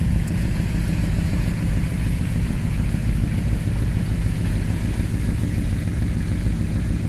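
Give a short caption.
A vehicle engine idling steadily, a low, even running sound with no change in pitch.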